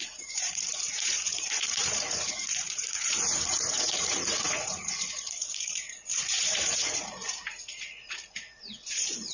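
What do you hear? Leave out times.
Water from a garden hose spraying and splashing onto a wet concrete floor: a soft, steady hiss that swells louder a few times as the jet is moved.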